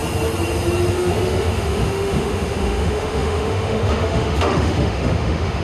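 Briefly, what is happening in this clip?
JR East 651-series 1000-subseries electric train pulling out of the station and rolling past with a steady rumble of wheels on rail.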